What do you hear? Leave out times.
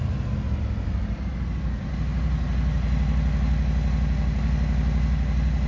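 Harley-Davidson Milwaukee-Eight 114 V-twin running through S&S slip-on mufflers with a throaty exhaust note, just after starting.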